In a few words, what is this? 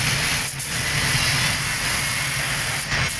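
spray gun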